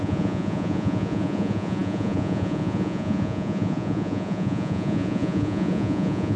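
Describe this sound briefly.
Steady machine hum of a stationary locomotive heard from inside its cab, a constant low drone under a broad hiss of heavy rain and rushing floodwater.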